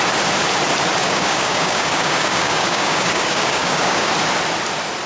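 Steady rain falling outdoors, an even hiss that eases slightly near the end.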